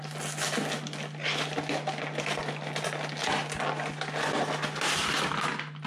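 Cardboard box being pulled open by hand, its inner tray sliding out, with scratchy rustling of card and crinkling of plastic packaging, broken by a few short sharp clicks.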